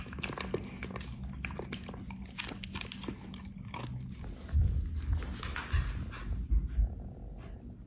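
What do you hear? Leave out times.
Dog eating dry kibble from a plastic slow-feeder bowl: a run of small crunches and clicks as it bites the kibble and nudges it against the bowl.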